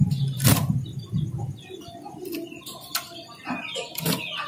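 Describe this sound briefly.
Caged female Javan grey-throated white-eye (opior jawa) giving short, soft high chirps as it hops and flutters between perches, with sharp taps from its feet and wings on the perch and cage.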